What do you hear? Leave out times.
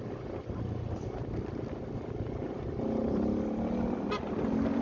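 Motorcycle engine running under way, a CFMOTO 300SR single-cylinder, with wind buffeting the microphone.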